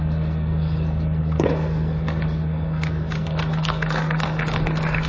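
Tennis ball struck by racquets, two sharp hits about two seconds apart, then scattered clapping from the crowd from about two and a half seconds in as the point ends. A steady low hum runs underneath.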